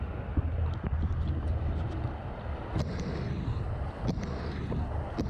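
Wind buffeting an action camera's microphone over rushing white water, with several sharp knocks as a hand handles the camera housing.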